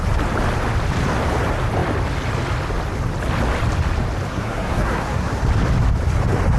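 Gentle waves lapping on a sandy shore, soft washes rising and falling every couple of seconds, with wind buffeting the microphone in a low rumble. One short bump right at the start.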